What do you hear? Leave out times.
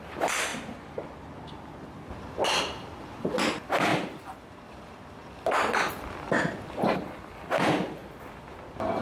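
Golf clubs striking balls: about ten sharp cracks at irregular intervals.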